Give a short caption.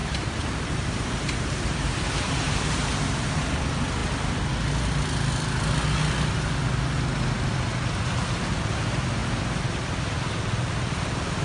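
Motorbikes and cars driving through a flooded street: engines running under a steady rushing of water and traffic noise.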